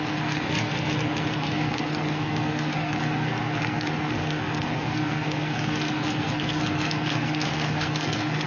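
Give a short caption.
Cabbage and noodles frying in a hot pan, a dense crackling sizzle throughout, over a steady low hum.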